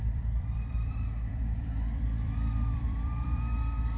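Speedybee Bee25 2.5-inch cinewhoop's motors and propellers whining over a steady low rumble. The whine wavers in pitch with the throttle, dipping in the middle and rising again near the end.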